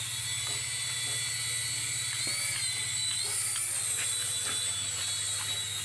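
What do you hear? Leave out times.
Toy remote-control mini helicopter's small electric motors whining as its rotors spin and it flies, the pitch dipping and rising a few times as the throttle changes.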